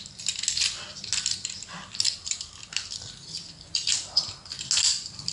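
Plastic parts of a Transformers Siege Springer action figure clicking and rubbing as they are turned and snapped into place by hand: scattered soft clicks and rustles, the loudest a little after three and a half and four and a half seconds in.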